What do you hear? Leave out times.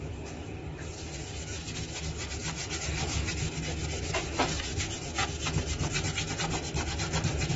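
A cloth pad rubbed quickly back and forth over a steel scissor blade, polishing it: a fast, fine scrubbing.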